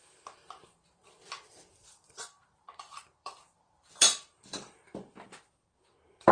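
A metal spoon clinking against a stainless steel mixing bowl while plastic containers are handled and set down on a table: a series of scattered clinks and knocks. The loudest come about four seconds in and just before the end.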